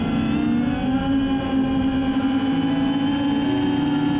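FPV racing quadcopter's brushless motors and propellers buzzing in flight, heard from the onboard camera; the pitch rises a little in the first second, then holds steady.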